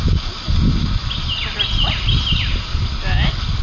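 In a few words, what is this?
bird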